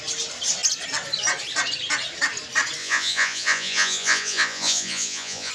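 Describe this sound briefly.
Many caged lovebirds and finches calling together.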